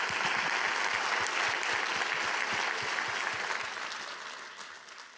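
Audience applauding in an auditorium: dense clapping that fades over the last couple of seconds and then cuts off suddenly.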